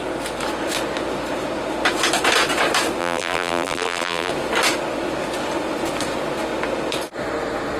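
Brown paper bag crinkling and crackling as a kitten squirms and turns around inside it, in a flurry of crackles between about one and a half and four and a half seconds in, over a steady background hum.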